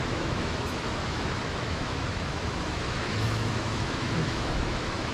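Steady rushing roar of Sanjō-no-taki waterfall, an even, unbroken noise.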